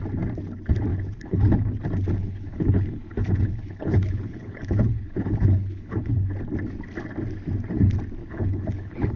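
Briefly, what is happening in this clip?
Water sloshing and slapping against the hull of a Hobie pedal-drive kayak under way, in uneven surges over a constant low rumble.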